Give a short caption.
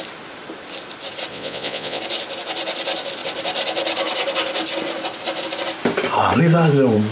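Paintbrush scrubbing acrylic paint onto paper in quick back-and-forth strokes, in three runs separated by short pauses.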